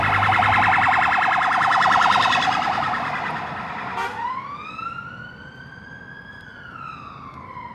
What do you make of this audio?
Soundscapes > Urban
Splott - Ambulance - Carlisle Street
fieldrecording, splott, wales